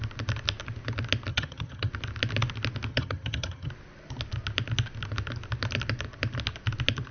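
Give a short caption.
Fast typing on a Varmilo Minilo 65% mechanical keyboard.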